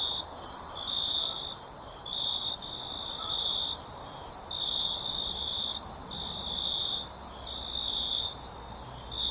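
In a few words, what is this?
cricket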